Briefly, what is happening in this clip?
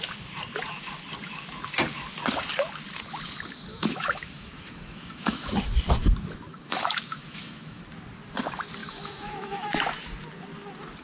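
Scattered sharp clicks and knocks over a faint, steady high-pitched buzz.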